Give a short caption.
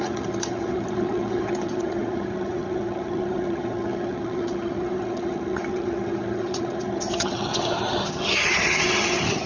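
Handling of a nylon double pistol-magazine pouch on a gun belt over a steady low hum.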